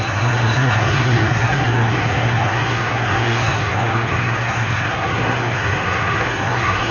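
Steady street traffic noise with the low hum of motorcycle engines running.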